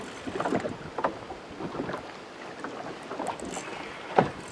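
Wind on the microphone and choppy water lapping against a small boat's hull, with scattered light knocks and one sharp knock near the end.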